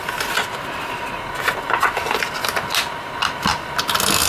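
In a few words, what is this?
tape runner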